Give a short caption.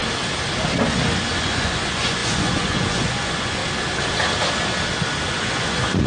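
Steady bowling-alley hubbub with a few faint clicks.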